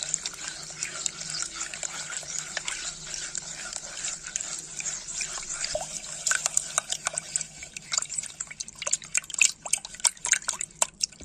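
A spatula stirring a thin mixture of milk, sugar, flour and starch: liquid sloshing and dripping, with many small taps and scrapes against the side of the vessel. The taps come faster and louder from about six and a half seconds in.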